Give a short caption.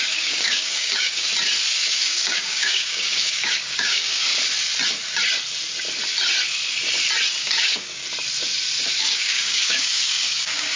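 Stir-frying in a wok: a steady frying sizzle with frequent scrapes and clinks of a metal spatula on the pan as sliced banana stem is tossed with chillies, garlic and shallots in hot oil.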